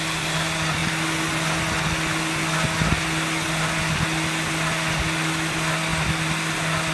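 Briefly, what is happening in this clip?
UP Plus 2 3D printer running as it prints: a steady motor hum and fan whir, with a fainter higher tone pulsing regularly as the extruder head moves back and forth laying down a grid of filament.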